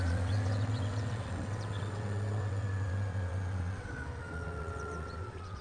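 Large rigid mining dump truck's diesel engine running hard while the dump body is raised, with a whine that rises in the first second and then slowly falls. Birds chirp in the background.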